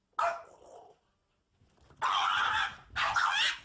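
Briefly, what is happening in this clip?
A cat yowling over and over.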